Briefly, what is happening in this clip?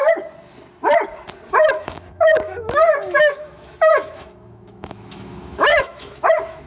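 Dog barking over and over, some barks coming in quick runs, agitated by a raccoon it has found.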